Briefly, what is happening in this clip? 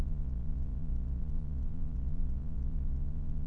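Hotpoint Aquarius WMA46P washing machine standing with its drum still during the soak and heat stage of a hand wash cycle: a steady electrical hum with faint fine ticking, and no tumbling or water movement.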